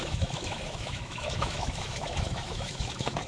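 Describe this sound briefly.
Shallow seawater trickling and lapping around shore rocks, a steady wash of water with small scattered clicks and splashes.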